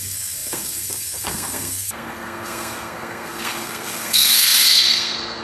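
Pressurised gas hissing out of a Carrier mini-split indoor unit's refrigerant line fitting as its cap is loosened to let the holding pressure out. A steady hiss, then about four seconds in a sudden loud hiss that fades away over about a second.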